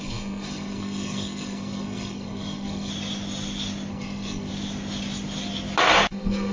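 Spatula stirring crushed biscuit crumbs and butter in a glass bowl: soft scraping over a steady low hum, with a short louder clatter about six seconds in.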